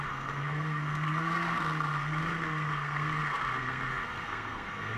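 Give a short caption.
Nissan 350Z's 3.5-litre V6, heard from inside the cabin, revving up and down repeatedly under throttle.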